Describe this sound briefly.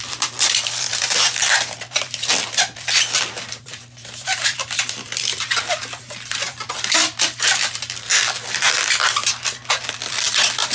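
An inflated latex modelling balloon rubbing and creaking under the hands as it is twisted into small bubbles, in irregular bursts.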